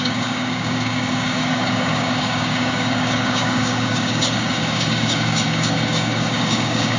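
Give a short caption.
John Deere 2058 combine harvester working as it cuts winter wheat.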